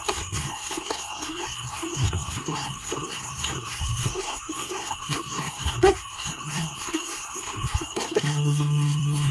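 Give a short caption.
Plastic spoon stirring urea into aqua regia in a plastic tub: faint scraping and small clicks against the sides.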